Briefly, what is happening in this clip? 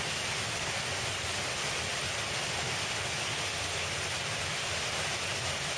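Small waterfall running over rock, a steady, even rush of water.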